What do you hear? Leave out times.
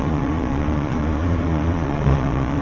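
Concrete mixing pump machinery running with a steady drone and a constant hum.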